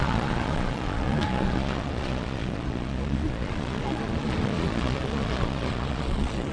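Wind buffeting the microphone, with a steady wash of sea surf beneath it.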